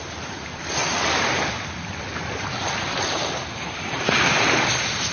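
Small waves washing onto a sandy shore, with wind on the microphone; the rush swells twice, about a second in and again near the end.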